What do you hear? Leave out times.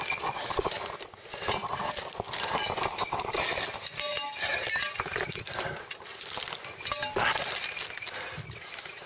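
A climber scrambling up steep rock: boots and hands scuffing and knocking on loose stones in an irregular series, with hard breathing close to the microphone.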